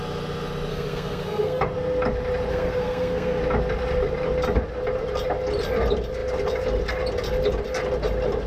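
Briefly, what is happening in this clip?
An old rock picker's rotating tine reel running, with rocks, dirt and roots clattering and knocking irregularly against its steel tines and basket.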